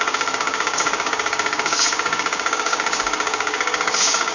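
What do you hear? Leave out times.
Film projector running.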